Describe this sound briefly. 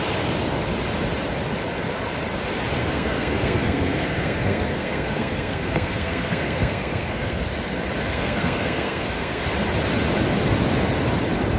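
Small waves breaking and washing up a sandy shore, with wind buffeting the microphone.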